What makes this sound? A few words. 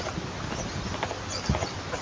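phone handling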